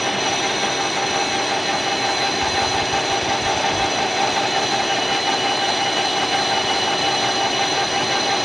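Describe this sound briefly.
Large engine lathe with a ball-turning attachment running and cutting a sphere on a metal workpiece: a steady machine drone with several constant high whines.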